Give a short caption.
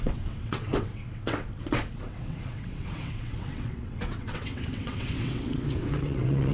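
A pin brush stroking through a dog's long coat.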